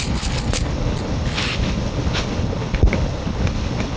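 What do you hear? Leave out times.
Kittens batting toys about on a hardwood floor.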